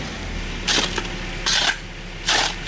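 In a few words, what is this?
pick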